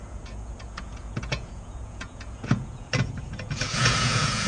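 A few light clicks and taps of handling, then near the end a cordless drill-driver motor runs for about a second and a half, backing a screw out of a metal bracket.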